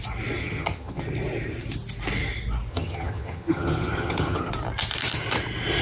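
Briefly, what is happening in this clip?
Fingers and fingernails picking at and peeling the plastic wrapping of a surprise ball.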